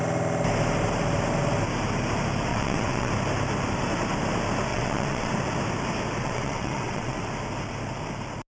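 Piper PA-28's piston engine and propeller heard from inside the cabin in flight on approach: a steady drone mixed with airflow noise. The level eases down slowly, and the sound cuts off abruptly near the end.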